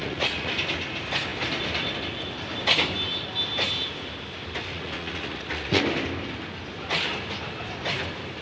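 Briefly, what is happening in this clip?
BOXN open freight wagons rolling past close by: a continuous rumble with wheels clattering over the rail joints, and faint thin wheel squeals now and then.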